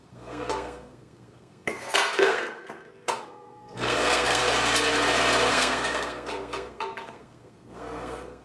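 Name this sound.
weigh filler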